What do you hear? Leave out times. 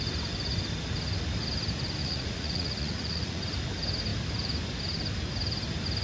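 Steady hiss of heavy rain, with a high, evenly pulsing trill over it for the first two-thirds.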